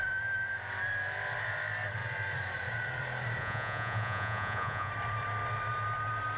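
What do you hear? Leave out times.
Sportsman race car engine heard from inside the car.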